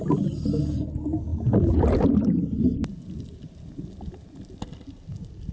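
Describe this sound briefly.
Muffled underwater sound heard through a submerged camera housing: a low rumbling water noise that swells and fades several times.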